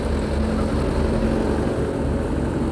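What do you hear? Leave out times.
Onboard sound of a motorcycle riding in traffic: its engine running steadily under road and wind noise, among large trucks.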